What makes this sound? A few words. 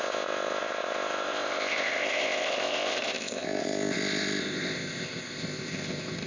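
go-kart engine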